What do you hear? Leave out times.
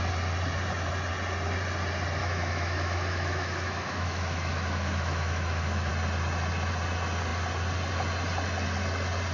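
Mitsubishi BD2F bulldozer's diesel engine running steadily, with a deep even drone that barely changes.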